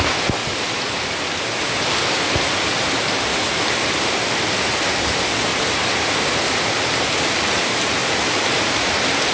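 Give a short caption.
Heavy rain falling steadily, a dense even hiss of drops on roofs, leaves and wet ground.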